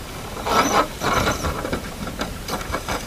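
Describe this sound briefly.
Radio-controlled car's tyres scraping and crunching over loose dirt and stones in a few short, scratchy bursts.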